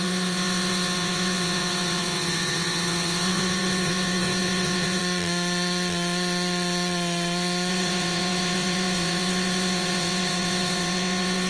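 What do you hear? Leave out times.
Finger-ported Husqvarna 288XP chainsaw with a Walbro carburettor, running at full throttle and cutting through a large log.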